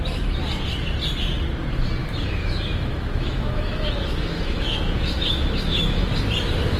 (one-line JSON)
{"title": "竹東林業展示館, 竹東鎮Hsinchu County - Birds call", "date": "2017-01-17 11:49:00", "description": "Traffic sound, Birds call", "latitude": "24.74", "longitude": "121.09", "altitude": "124", "timezone": "GMT+1"}